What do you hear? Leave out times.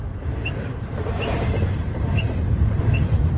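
Double-stack intermodal freight train's well cars rolling past at speed: a steady low rumble with rhythmic clickety-clack of wheels over rail joints and regular short high squeaks.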